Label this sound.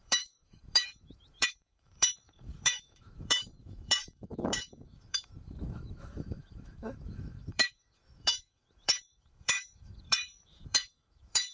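hammer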